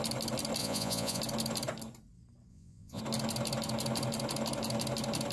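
Domestic electric sewing machine stitching through layers of terry cloth with a quilting foot: a fast, even run of stitches over a steady motor hum. It stops for about a second about one and a half seconds in, then starts up again.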